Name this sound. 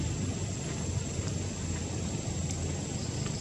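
engine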